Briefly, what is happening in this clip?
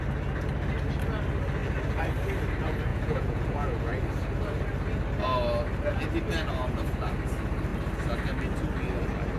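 A boat's engine running steadily with a low, even hum.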